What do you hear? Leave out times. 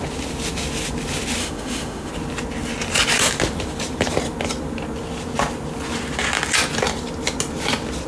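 Hands handling a packaged beige check cotton cloth: the paper header and cardboard insert rustle and tap, with scattered sharp clicks.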